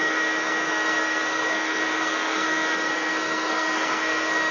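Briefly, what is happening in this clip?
Bee vacuum running steadily, its motor giving a constant hum with a high whine over the rush of air through the hose as it sucks up bees.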